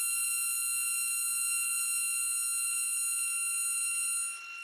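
CNC milling machine's end mill cutting a metal mould plate, giving a steady high-pitched whine with overtones. A little after four seconds in, the whine briefly drops and its upper tones fade, then it steadies again.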